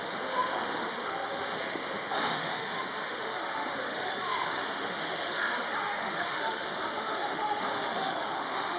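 Indoor ice rink hubbub: indistinct echoing voices over a steady rushing noise.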